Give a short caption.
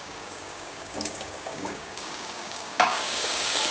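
Thick chicken curry sauce sizzling in a nonstick pan.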